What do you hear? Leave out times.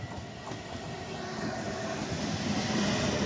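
Trenitalia TAF double-deck electric multiple unit approaching and running past the platform.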